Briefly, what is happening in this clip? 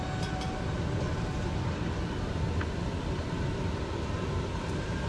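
Steady low rumble and hiss of spiral potato skewers deep-frying in a tray of oil over a gas burner, with a few light clicks of metal tongs.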